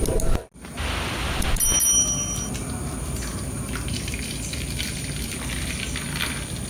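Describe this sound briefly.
Metal spoon stirring milk in a stainless steel saucepan.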